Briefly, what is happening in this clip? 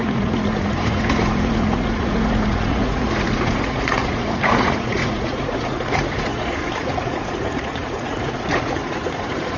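Water trickling and running steadily into a drained fish pond, with a few sharp splashes from a scoop net and feet moving through shallow muddy water.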